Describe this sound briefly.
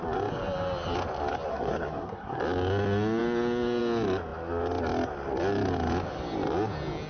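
A 50cc two-stroke kids' dirt bike engine revving, its pitch rising and falling again and again with the throttle. Several long climbs in pitch stand out.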